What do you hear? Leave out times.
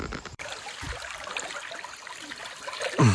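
Shallow river water trickling and lapping around a wading angler.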